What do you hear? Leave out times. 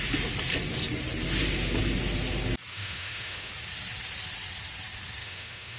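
Chopped spices and chillies sizzling in oil in an aluminium wok, stirred with a wooden spatula.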